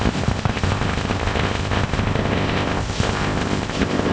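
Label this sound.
quadcopter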